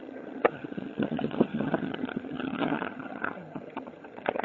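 Irregular crunching and knocking on crusty snow, a quick run of sharp knocks and scrapes starting about half a second in and going on for about four seconds.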